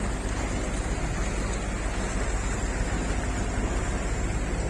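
Steady wind noise on the microphone mixed with the wash of sea water, aboard a sailing yacht under way.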